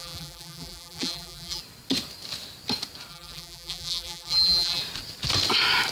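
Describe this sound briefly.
Dry leaves and twigs on the forest floor rustling and snapping as someone moves about a small campfire.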